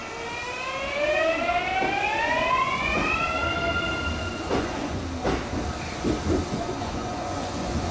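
Electric train's inverter-driven traction motors whining as the train starts to move for coupling: a stack of tones rises in pitch over about four seconds and then holds steady. A few sharp knocks follow as the wheels run over rail joints.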